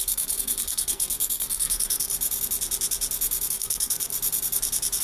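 Small blue hobby micro servo buzzing steadily with rapid, even ticking while it is powered and holding its horn still.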